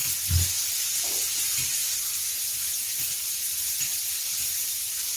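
Tabletop grill sizzling faintly and steadily during a meal, with a dull knock on the table under half a second in and a few softer taps of cutlery or dishes.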